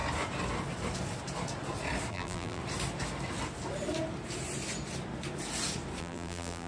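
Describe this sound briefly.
A dog panting, with scattered light clicks and taps.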